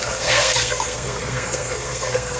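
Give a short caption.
Bathroom sink tap running while the face is rinsed after a shave.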